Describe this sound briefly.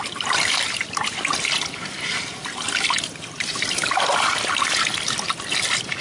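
Metal hand trowel scraping and digging into wet, stony mud, many short strokes, mixed with water splashing and trickling as the mud is scooped and rinsed.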